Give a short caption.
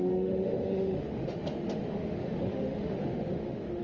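Straight-piped BMW F80 M3's twin-turbo inline-six running at steady cruise with a loud, even exhaust drone.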